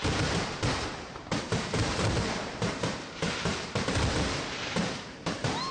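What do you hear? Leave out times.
Aerial fireworks shells launching and bursting in a rapid barrage, loud booms and crackles overlapping one after another.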